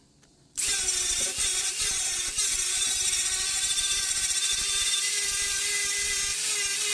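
Angle grinder starts about half a second in and runs steadily, its abrasive disc grinding paint and rust off a car's steel door pillar down to bare metal.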